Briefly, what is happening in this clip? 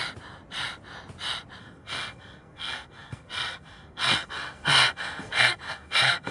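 A boy panting hard.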